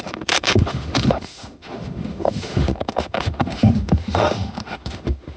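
Irregular knocks, bumps and rustles from a handheld phone being moved and handled close to plastic dolls.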